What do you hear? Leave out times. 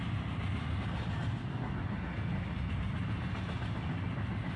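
Florida East Coast Railway intermodal freight cars (double-stack container well cars and trailer flatcars) rolling steadily past, a continuous loud rumble with wheels clacking over the rail joints.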